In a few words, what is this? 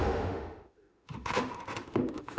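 furnace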